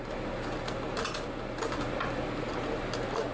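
Scattered sharp plastic clicks and taps, about nine of them at uneven intervals, as the old condensation pump's lid and float assembly are handled and worked off.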